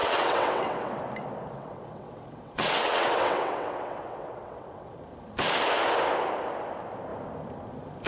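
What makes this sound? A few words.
pistol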